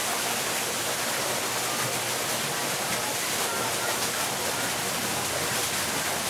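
Steady, even rushing noise, like running water, with faint voices mixed in.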